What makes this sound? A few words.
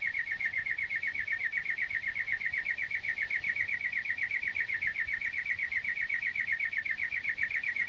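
greenfinch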